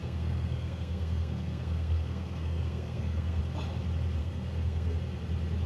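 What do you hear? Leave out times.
An engine idling steadily with a low, evenly pulsing rumble.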